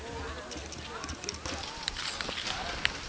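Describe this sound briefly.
Metal spoon clicking and scraping against a plastic bowl as eggs are whisked with chopped vegetables.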